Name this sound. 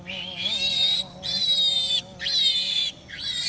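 animal call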